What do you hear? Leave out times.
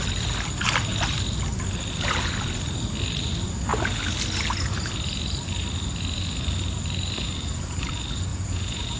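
Outdoor ambience of insects droning in steady high-pitched tones over a low rumble.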